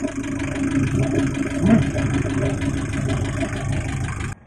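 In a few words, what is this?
van engine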